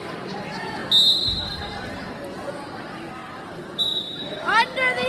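Spectator babble in a gym during a wrestling bout, with two short, shrill high-pitched tones about three seconds apart. Near the end comes a loud, drawn-out shout from a high voice that rises and then falls in pitch.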